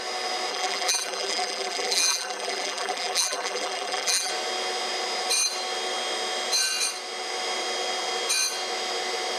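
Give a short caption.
Manual surface grinder running with a steady whine while a diamond dresser is pushed back and forth by hand across the grinding wheel, dressing an angle onto its edge.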